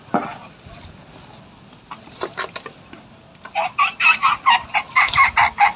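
Animal calls: one sharp downward-sliding note near the start, a few faint short notes, then a loud, fast run of short pitched notes, about six a second, lasting some two and a half seconds.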